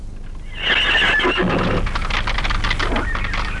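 A horse whinnying about a second in, followed by the rapid hoofbeats of galloping horses.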